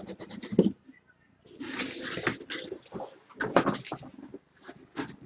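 Cardboard case and shrink-wrapped card boxes being handled: quick scraping and rustling, with a few knocks as the boxes are pulled out and stood on the table, and a short pause about a second in.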